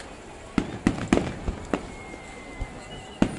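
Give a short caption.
Aerial firework shells bursting.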